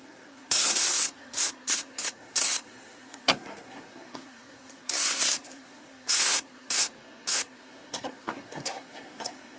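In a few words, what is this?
welder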